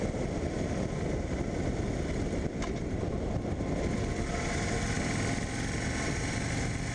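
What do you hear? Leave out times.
Harley-Davidson Street Glide V-twin under way, heard from low on the engine guard, with wind rushing over the microphone.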